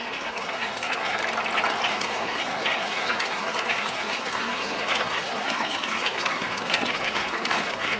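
A large flock of small dark birds chattering together, many overlapping chirps and calls merging into a dense, continuous din that swells about half a second in and eases near the end.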